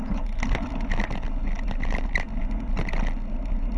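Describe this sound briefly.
Mountain bike running fast downhill on rough ground: steady wind and tyre noise, with frequent short rattles and clatters throughout.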